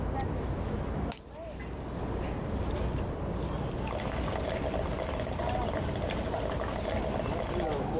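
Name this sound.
water pipe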